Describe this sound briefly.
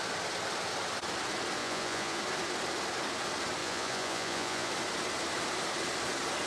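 Rope braiding machines running: a loud, steady, dense mechanical whir and clatter from the spinning bobbin carriers.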